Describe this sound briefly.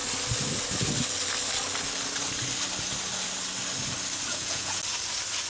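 Garden hose spray nozzle hissing steadily as it rinses pattypan squash on a mesh-screen table.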